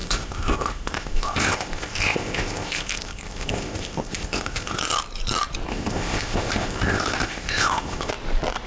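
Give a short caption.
Close-miked chewing and biting on cooked crab, with many sharp, irregular crunches.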